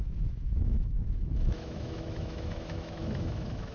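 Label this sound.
wind, outboard motor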